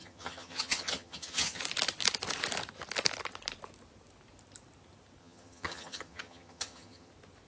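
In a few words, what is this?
food wrapper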